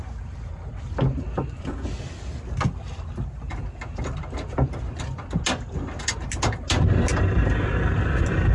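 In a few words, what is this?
boat engine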